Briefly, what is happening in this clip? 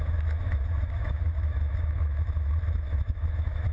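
Wind blasting the microphone of a handlebar-mounted camera on a road bike descending at high speed: a loud, steady low rumble.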